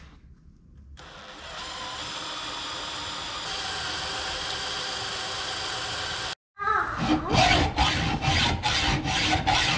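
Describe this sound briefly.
A cordless drill runs steadily as a small bit drills a pilot hole into a steel bolt head.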